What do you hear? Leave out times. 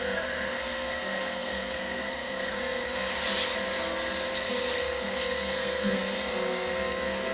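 Electric pottery wheel running with a steady motor whine while wet hands shape a cup of clay on the spinning wheel head.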